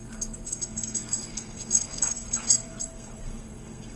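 A husky vocalizing, with a quick run of sharp little clicks over the first three seconds.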